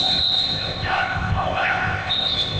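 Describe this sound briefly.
Basketball bouncing on a hardwood gym floor during a pickup game, with sneakers squeaking and players calling out, all echoing in a large hall.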